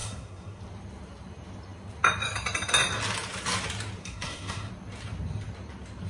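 Steel cooking pot and metal spoon clinking and scraping as dry macaroni goes in and is stirred: a sharp clink about two seconds in, a quick run of clinks for about a second, then scattered clinks.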